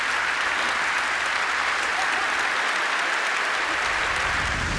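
A large crowd applauding, steady and loud, fading out near the end.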